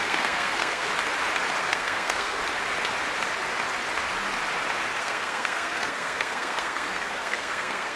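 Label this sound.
audience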